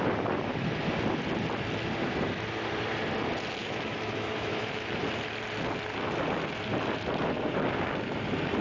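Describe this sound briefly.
Excavator-mounted AHWI SF1100 hydraulic stump grinder cutting into stumps and soil, driven by its AHWI PW144 200 hp powerpack engine, which runs hard under load. The result is a loud, steady mix of engine and grinding.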